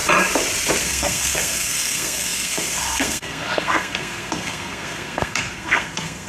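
Ground beef sizzling in hot oil in a nonstick pan while a wooden spatula stirs and breaks it up, scraping and tapping against the pan. A little past halfway the sizzle drops abruptly to a quieter level, and sharp spatula taps stand out.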